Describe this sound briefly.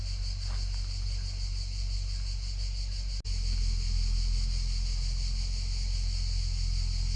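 A steady, high-pitched chorus of insects chirring.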